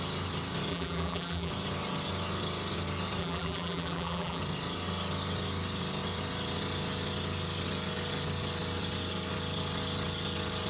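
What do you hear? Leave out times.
Outrigger bangka boat's engine running steadily as the boat cruises.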